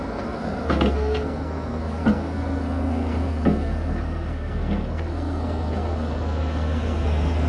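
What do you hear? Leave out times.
Diesel engines of an excavator and dump truck running.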